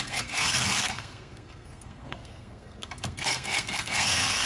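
Cordless impact wrench rattling as it loosens the bolts of a rear differential cover, in two bursts: one about a second long at the start, and a longer one of about a second and a half from about three seconds in.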